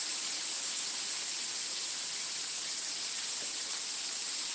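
Breaded pig feet deep-frying in a wok of hot oil: a steady, even sizzle with no pops.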